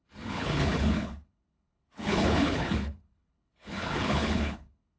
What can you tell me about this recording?
Sound effects > Objects / House appliances
Furniture - Drawers open & close
A wooden drawer that opens and closes. * No background noise. * No reverb nor echo. * Clean sound, close range. Recorded with Iphone or Thomann micro t.bone SC 420.
box, cabinet, close, closing, cupboard, diningroom, door, doors, drag, dragging, drawer, drawers, floor, furniture, gate, livingroom, moving, object, open, opening, pulled, push, pushing, slide, sliding, table, wardrobe, wood, wooden